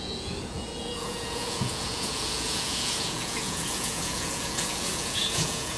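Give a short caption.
Kitchen sink tap running steadily while a woman washes her hair under it, the water splashing over her hair and into the sink with frequent small splashes.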